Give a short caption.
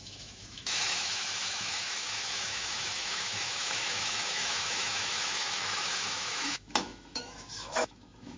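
Peeled whole potatoes frying in hot oil in an iron kadai, a steady sizzle.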